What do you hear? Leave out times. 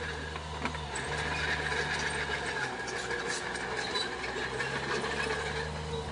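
Small crawler bulldozer's diesel engine running, its note rising and falling as it pushes dirt.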